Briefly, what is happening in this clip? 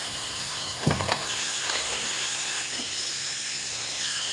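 Electric toothbrush buzzing steadily in the mouth during brushing.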